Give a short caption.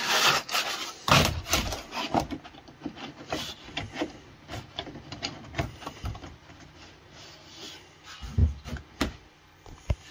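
Irregular scrapes, clicks and light knocks of hand work on metal parts.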